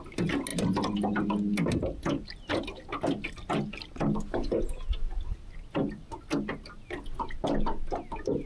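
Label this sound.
fishing reel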